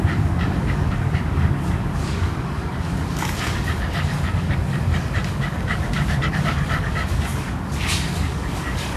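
Shiba Inu panting quickly and evenly, several breaths a second, winded at the end of a walk.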